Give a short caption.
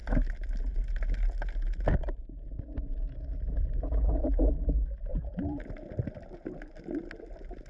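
Muffled underwater noise picked up by a submerged camera as a diver swims: a rushing, gurgling water wash with a low rumble and scattered clicks and knocks.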